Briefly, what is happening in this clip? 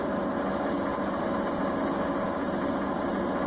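Einhell wood lathe running steadily with a strip of sandpaper held against the spinning beech blank, giving a constant motor hum under a rushing hiss.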